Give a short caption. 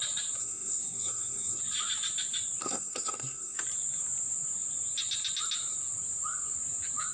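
Insects droning steadily on one high note.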